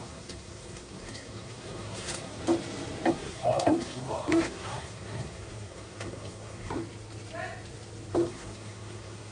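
Beef pieces sizzling as they dry-fry in a nonstick pan without water, stirred with a wooden spatula that scrapes and knocks against the pan. There is a run of knocks about two and a half to four and a half seconds in and one more near the end.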